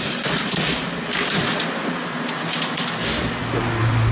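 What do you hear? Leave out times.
Wiring being handled and routed through an engine bay: scattered clicks, taps and rustles of wire and plastic.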